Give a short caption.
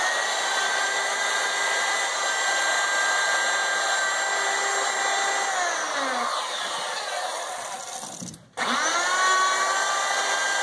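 Handheld electric plunge router spinning up to a steady high whine as it cuts through plywood to free boat-kit parts from the sheet.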